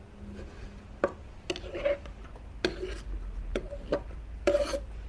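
Kitchen knife slicing tomatoes on a thick wooden cutting board: irregular knocks of the blade on the board, roughly one a second, with slices pushed off into a stainless-steel tray beneath.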